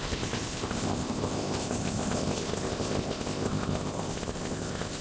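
Polyurethane spray foam hissing and sputtering steadily from the can as it is pumped into gaps between the logs.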